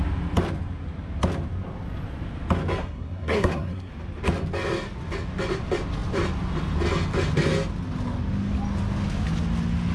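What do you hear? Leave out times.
Meat cleaver chopping crocodile meat on a thick wooden chopping block.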